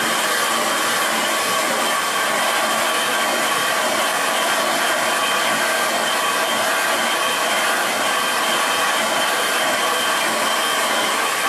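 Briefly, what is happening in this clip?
Handheld hair dryer blowing hot air over a wet watercolour painting to dry the paint: a steady rush of air with an even motor whine.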